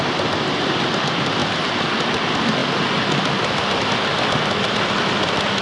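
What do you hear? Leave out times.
OO gauge model trains running on the layout track: a steady hissing rush of wheels and motors on the rails.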